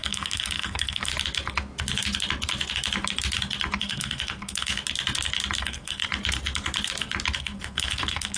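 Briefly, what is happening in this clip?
Fast touch-typing at about 107 words a minute on a mechanical keyboard with lubed, filmed JWK Cotton Candy linear switches, an FR4 plate, neoprene dampening and GMK Hammerhead keycaps. It is a dense, unbroken stream of keystrokes.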